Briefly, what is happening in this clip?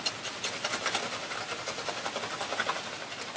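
Badger-hair shaving brush working shaving-cream lather over a stubbled face: a faint, continuous crackly scratching of bristles through the lather.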